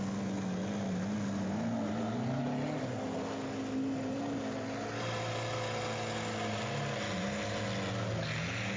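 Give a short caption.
Engine of a 4x4 off-road race vehicle revving, its pitch rising and falling again and again as the throttle is worked.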